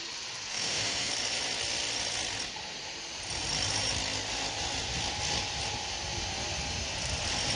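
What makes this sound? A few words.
power tool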